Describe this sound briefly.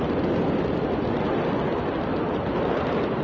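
Steady, loud rushing roar of a large fire burning at a distance, with faint crackles and wind on the phone's microphone.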